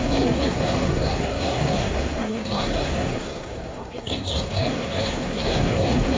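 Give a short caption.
Sewing machine belt-driven by a small electric motor, running steadily with a motor hum as cloth is stitched through it.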